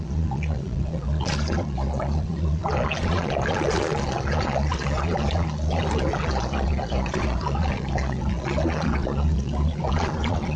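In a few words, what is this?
water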